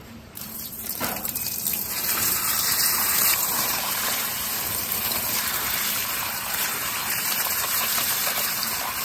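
A jet of water splashing onto bare metal motor parts (the rotor shaft and a cast end housing) in a plastic basket, rinsing them clean. It starts about half a second in and keeps up as a steady hiss.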